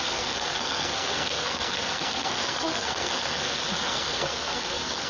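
Steady sizzling hiss of a potato and shishito-pepper braise simmering in its sauce in a frying pan, with faint scattered crackles.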